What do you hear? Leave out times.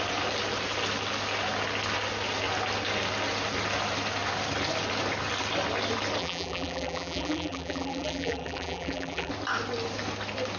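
Ash gourd pieces sizzling and simmering with a steady hiss in a wok over a gas burner.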